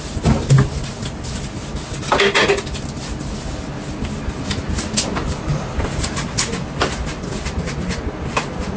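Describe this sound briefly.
Sweeping a tiled kitchen floor with a broom: scattered knocks and clatter of the broom and a chair being moved, with a few louder knocks spread through.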